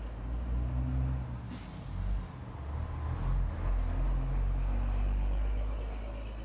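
Deep, steady rumble of a large vehicle's engine, with a short sharp hiss about one and a half seconds in; the rumble grows louder around the middle and eases off near the end.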